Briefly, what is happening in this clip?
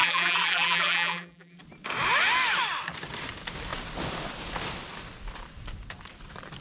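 Gas chainsaw cutting through a large red oak limb, run at full throttle in several bursts with short drops to idle between. The engine's pitch dips and rises as the chain works in the wood.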